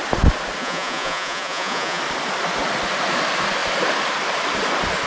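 Steady wash of surf and wind along a beach, with a brief low thump about half a second in.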